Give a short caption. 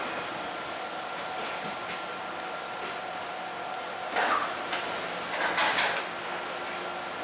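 Interior of a stationary metro train: steady hum of the train's equipment with a faint steady tone.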